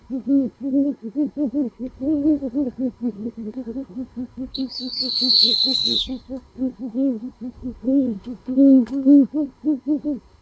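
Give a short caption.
A pair of great horned owls hooting to each other in a duet.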